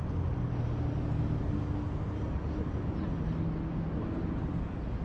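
Steady street traffic noise, a low rumble with a vehicle engine's hum that shifts in pitch a couple of times.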